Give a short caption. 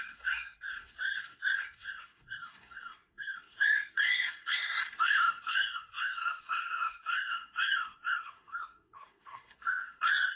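Young puppy whining.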